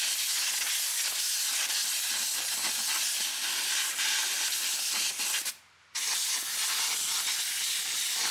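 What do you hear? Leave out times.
Compressed-air blow gun hissing as it blows dirt off the top of a diesel engine around the injectors before they are pulled.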